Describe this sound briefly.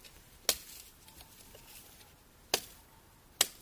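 Dry wood being chopped.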